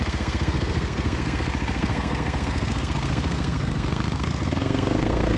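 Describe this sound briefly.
Dirt bike engine revving up and down in repeated bursts under load, over a rough rutted section, with some clatter and scraping.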